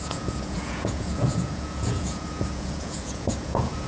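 Marker pen writing on a whiteboard: faint strokes and taps of the tip, the sharpest about a second in and two close together near the end.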